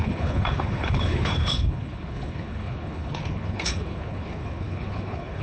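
Metal clinks of a nut and washer being worked by hand on the threaded shaft through a stack of steel gear blanks: a quick run of sharp, briefly ringing clinks in the first two seconds and one more about four seconds in, over a low steady hum.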